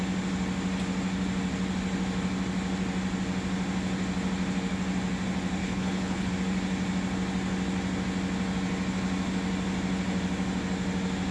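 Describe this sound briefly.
Long-distance passenger train's diesel engine running steadily at the platform.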